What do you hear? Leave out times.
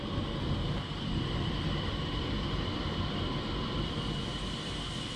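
Large vertical band saw running steadily while timber is fed through it.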